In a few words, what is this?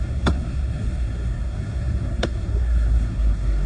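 computer mouse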